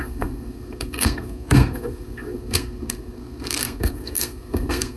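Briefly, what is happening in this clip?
Plastic LEGO bricks clicking and clattering as they are handled and pressed together, in irregular clicks with a few sharper snaps scattered through.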